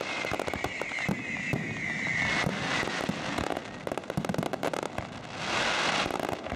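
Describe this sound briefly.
Aerial fireworks shells bursting in rapid succession, heard from about a quarter mile away.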